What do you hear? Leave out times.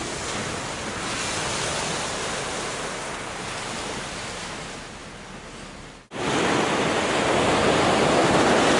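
Ocean surf washing onto a sandy beach as a steady rush.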